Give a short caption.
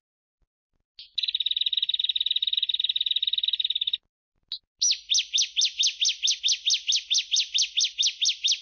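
Prenjak, a small Indonesian warbler, singing.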